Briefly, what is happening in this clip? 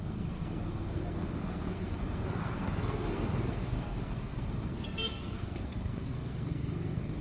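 Outdoor traffic noise with a steady low rumble of vehicles.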